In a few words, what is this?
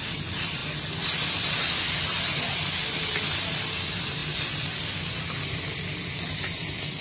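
steak sizzling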